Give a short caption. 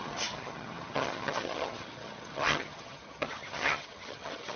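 Belongings being handled and packed by hand.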